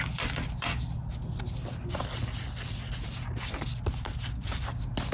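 Soft rubbing and scattered small clicks of stiff cardboard game cards being handled and fanned in the hands.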